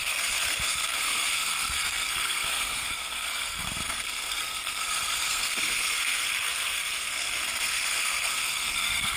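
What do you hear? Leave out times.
Steady scraping hiss of a rider sliding down a packed-snow ski slope, edges running over the snow.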